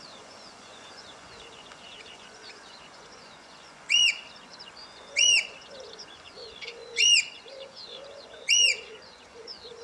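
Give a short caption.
Eurasian oystercatcher piping.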